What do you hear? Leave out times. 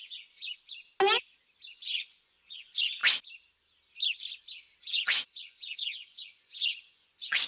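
Birdsong ambience: many small birds chirping and twittering.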